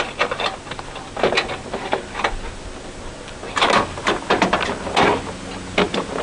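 Plastic interior door panel of a Jeep Wrangler JK half door being lifted off the steel door: a run of scattered clicks, rattles and scrapes. The busiest clatter comes about three and a half seconds in, with one sharp click about a second later.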